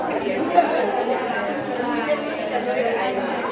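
Chatter of many people talking at once: a roomful of students discussing in small groups, their voices overlapping.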